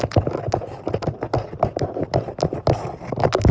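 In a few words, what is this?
cardboard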